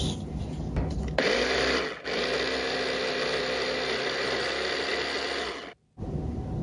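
Electric blender running steadily for about four and a half seconds, with one brief dip about a second after it starts, then cut off abruptly, most likely blending the basil pesto. Before it, light kitchen handling sounds.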